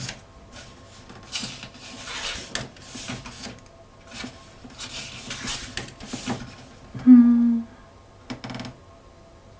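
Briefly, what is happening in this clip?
Paper pages of a thick softcover photo book being turned and smoothed by hand: repeated soft rustles and flicks of the sheets.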